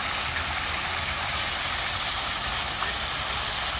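Steady splashing of a fountain's water jet falling into its stone basin, with a low steady rumble underneath.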